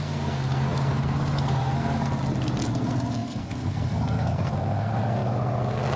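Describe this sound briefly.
Off-road prototype buggy's engine revving up and down under load as it climbs steep dirt slopes, its pitch rising and falling again and again.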